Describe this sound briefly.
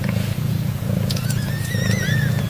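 Mother cat purring steadily.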